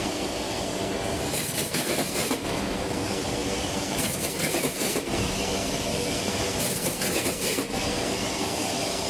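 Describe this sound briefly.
Automatic corrugated-cardboard partition assembling machine running.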